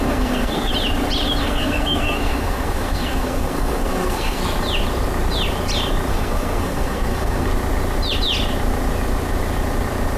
Sound effects > Vehicles
250427-15h12 Gergueil Car startup and passby
Subject : A car staring up then drying by Date YMD : 2025 04 27 15h12 Location : Gergueil France. Hardware : Zoom H5 stock XY capsule. Weather : Processing : Trimmed and Normalized in Audacity.